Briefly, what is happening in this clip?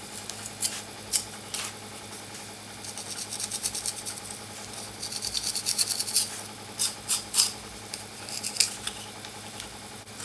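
Fingers pulling apart and working through tightly coiled hair as cornrows are taken down, giving close crackling and scratching in irregular clusters. A steady low hum runs underneath.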